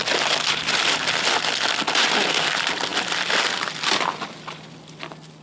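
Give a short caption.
Rustling and crinkling as handfuls of leaves are pulled off a small tree and crushed into a bag, with a couple of sharp snaps among them.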